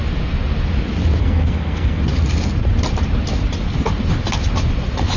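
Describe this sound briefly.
Friesian horses shifting about on a wet concrete yard.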